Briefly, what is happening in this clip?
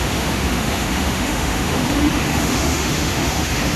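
Muddy floodwater rushing past in a torrent, a loud, steady rush of water.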